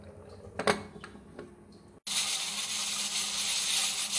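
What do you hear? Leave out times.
Pressure cooker letting off steam through its weighted whistle valve.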